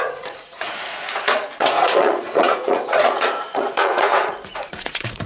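Hand tin snips (aviation snips) cutting through sheet metal salvaged from an old car body: a series of sharp, irregular crunching cuts, with the sheet clanking and ringing as it is worked.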